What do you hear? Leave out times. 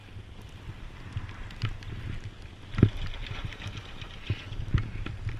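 Hiss of sliding downhill through deep powder snow, swelling and fading with each turn, with low thumps and knocks from the ride over the snow.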